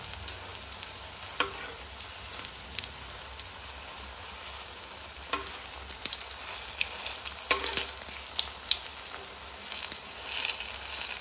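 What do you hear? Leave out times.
Batter-coated potato slices shallow-frying in hot oil in a nonstick kadhai: a steady sizzle with frequent crackling pops.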